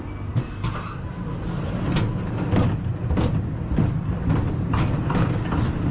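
Wooden shuttle roller coaster train rolling slowly along its wooden track into the station: a steady low rumble of the wheels with sharp clacks about every half second or so from partway through.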